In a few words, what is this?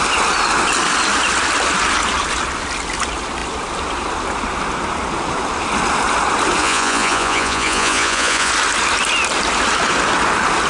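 waves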